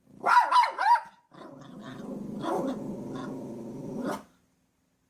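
Black poodle giving three quick high yips, then a long low growl of about three seconds, at a squirrel it is watching outside.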